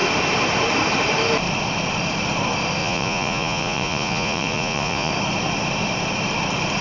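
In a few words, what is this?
voices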